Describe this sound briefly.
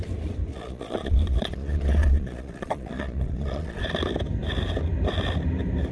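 Chimney inspection camera scraping and knocking against a sooty flue wall as it is pushed along: irregular scrapes and clicks over low thuds.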